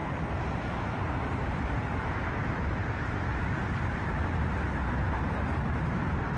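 Steady jet-engine roar of a Boeing 777-300ER's General Electric GE90 engines on final approach, a deep, even rumble that grows slightly louder near the end.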